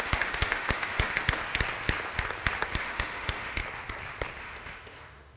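Audience applauding, a dense run of clapping that thins out and fades over the last second or so.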